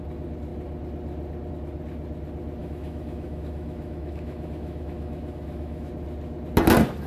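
A steady machine hum made of several low steady tones. About six and a half seconds in comes a sudden loud noise lasting under half a second, then a few softer knocks.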